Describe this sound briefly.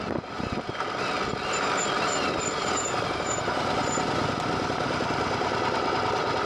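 Yamaha XV750 air-cooled V-twin motorcycle engine running under way, mixed with heavy wind rush on the bike-mounted microphone.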